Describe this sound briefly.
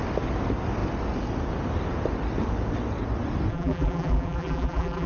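Steady rumble of an electric skateboard rolling over asphalt, with a low hum and wind buffeting the microphone.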